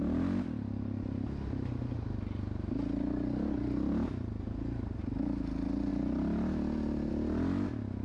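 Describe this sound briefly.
Yamaha Raptor 700R quad's single-cylinder four-stroke engine through a Yoshimura exhaust, revving up and dropping back again and again as it is ridden.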